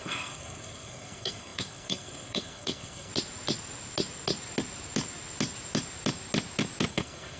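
A small bamboo peg being driven into the ground with a large knife, staking down a bamboo cage trap: about eighteen sharp knocks of metal on bamboo, roughly three a second, coming closer together near the end.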